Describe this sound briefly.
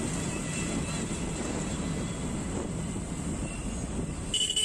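Steady wind rush and engine noise of a moving motorcycle, heard from the rider's seat.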